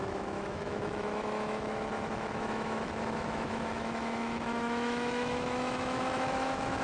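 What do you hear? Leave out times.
Onboard sound of the BMH Comic Book Special race car's engine under hard acceleration, its pitch climbing in long steady pulls, with wind rushing over the open cockpit.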